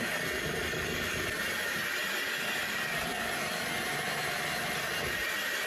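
Electric hand mixer running steadily at a constant speed, its beaters whipping cream cheese and melted butter into a fluffy frosting.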